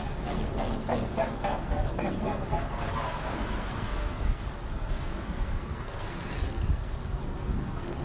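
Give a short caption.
Fishing reel being cranked to retrieve a lure.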